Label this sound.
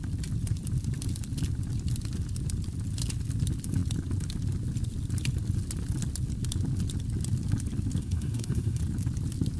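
rumble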